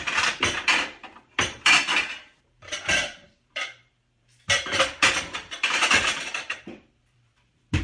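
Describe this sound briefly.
Containers and supplies clattering and rattling in several bursts as they are shuffled onto a cabinet shelf.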